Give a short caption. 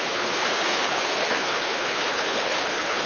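Steady, even rushing of a mountain creek.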